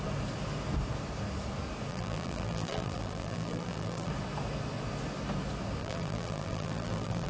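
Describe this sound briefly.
Restaurant kitchen at work: a steady low machine hum, with scattered knocks and clatters of dishes, utensils and cupboard doors being handled.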